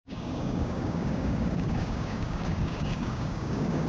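Wind buffeting the camera's microphone outdoors: a steady low rushing rumble that starts a moment in.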